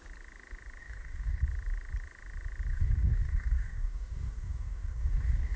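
European nightjar churring: one even, steady trill that breaks off about three and a half seconds in and starts again just over a second later. Under it runs an uneven low rumble, the loudest sound.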